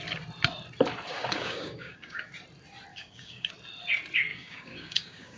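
Black electrical tape being pulled off its roll and wound tightly around a bundle of thin steel rods, with a rasping peel about half a second in and scattered small clicks and rustles from handling.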